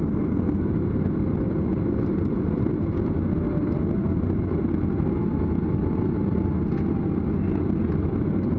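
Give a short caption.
Cabin noise of a jet airliner taxiing: a steady low rumble from the engines at taxi power, with faint wavering tones above it and a few light clicks.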